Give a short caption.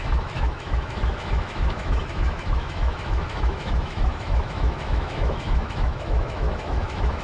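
Fishing boat's engine running with a steady, low pulsing beat.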